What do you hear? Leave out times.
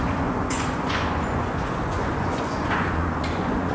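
Footsteps on a gritty concrete walkway: irregular light steps and knocks.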